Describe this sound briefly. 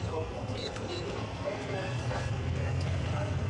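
Towboat engines running steadily at low maneuvering speed while pushing a boat lashed alongside in a hip tow.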